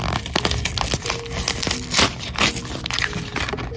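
Foil wrapper of a Magic: The Gathering booster pack crinkling and crackling as it is handled, in a string of short, sharp crackles, the loudest about two seconds in.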